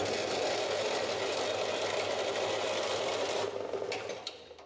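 Metal-cutting bandsaw sawing through a quarter-inch round bar of annealed bearing steel: a steady rasping cut over the hum of the motor. It stops a little under four seconds in and fades away. The blade is a coarse-toothed one that the sawyer says should have been finer for this thin stock, as it tends to catch on the last tooth as it breaks through.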